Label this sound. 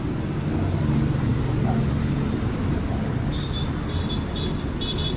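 road traffic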